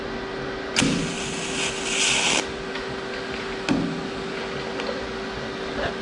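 TIG torch re-melting a tack weld on a steel tube, a tack that had floated up instead of sinking in. A sudden hiss starts about a second in and cuts off after about a second and a half, over a steady hum from the welder. A couple of short clicks follow.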